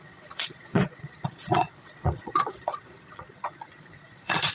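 Wooden spoon stirring soup in a metal stockpot: a string of irregular knocks and short scrapes against the pot, ending in two sharp taps close together.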